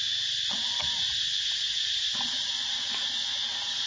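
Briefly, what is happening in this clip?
A steady, high-pitched drone of insects, unchanging throughout, with short, irregular lower calls coming and going under it.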